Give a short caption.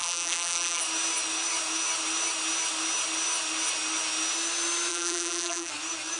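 Steel multitool blank being wet-sanded on an abrasive strip, starting with a burst of rapid, even rubbing strokes. After a short break a small electric power tool runs steadily for most of the rest.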